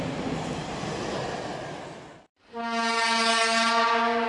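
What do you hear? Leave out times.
Train horns over railway rumble.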